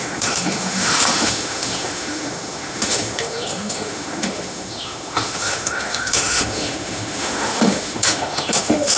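Metal spatula stirring chicken curry in a metal pan, clinking and scraping against it, with sharp clicks coming more often in the second half.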